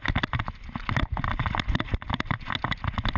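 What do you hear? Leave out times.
A mountain bike ridden fast down a dirt slalom course: continuous rattling of the bike with frequent sharp knocks over the bumps, and steady tyre noise on the dirt.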